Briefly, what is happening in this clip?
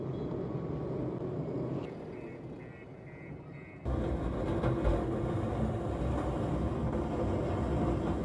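JCB 3DX backhoe loader's diesel engine running under load as its front bucket pushes and levels loose soil.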